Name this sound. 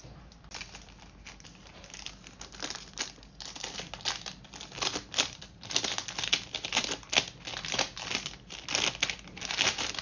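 plastic wrap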